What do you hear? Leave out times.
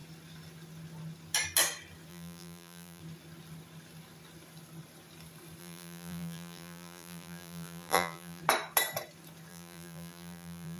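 Metal spoon stirring a frying pan of simmering vegetables.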